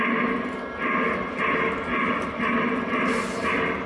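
Model steam locomotive's onboard sound system chuffing steadily, about two chuffs a second, as the O-gauge Pennsylvania K4 runs around the layout.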